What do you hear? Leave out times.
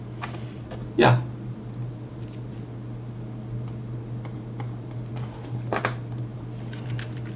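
A steady low hum on the call's audio, broken by three short, loud blips.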